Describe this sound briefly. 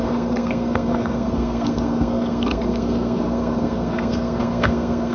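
A person chewing and biting food, with a few faint clicks, over a steady low hum.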